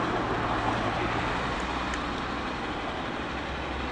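Steady background rumble of traffic, an even noise without distinct events.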